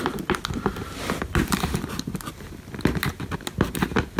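Hands working at a cardboard box, with irregular clicks and taps as fingers press and pry at its flap. There is a sharper knock about one and a half seconds in and another about three seconds in.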